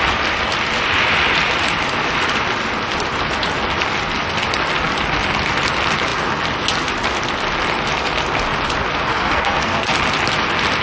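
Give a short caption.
Steady rain falling, with small sharp crackles scattered throughout.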